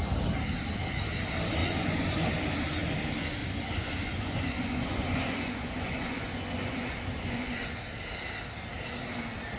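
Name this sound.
crossing bell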